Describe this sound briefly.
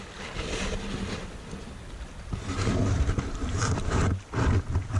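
Kayak paddling: paddle strokes in the water alongside the hull.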